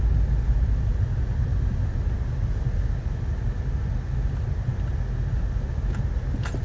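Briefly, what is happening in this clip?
Steady low rumble of a car driving slowly on a snow- and ice-covered road, heard from inside the cabin.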